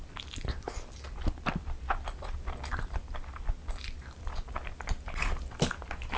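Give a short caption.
Close-miked chewing of curry-soaked rice eaten by hand, with many irregular wet clicks from mouth and fingers as handfuls are scooped and taken in.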